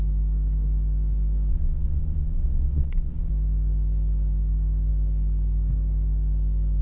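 Steady loud electrical hum with a buzz of evenly spaced overtones and a faint hiss on the recording, with one short click about three seconds in.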